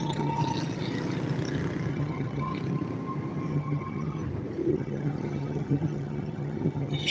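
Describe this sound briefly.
Street traffic and road rumble heard while riding through a city street.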